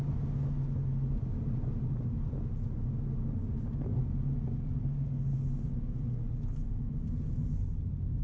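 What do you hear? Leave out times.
Mazda MX-5 ND's 1.5-litre Skyactiv-G four-cylinder engine through a Goodwin Racing Super-Q twin-tip exhaust, heard from inside the cabin, revving up under load and easing off several times over a steady low road rumble.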